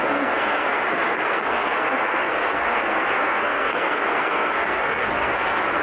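Audience applauding steadily, a dense, even clapping that holds at one level throughout.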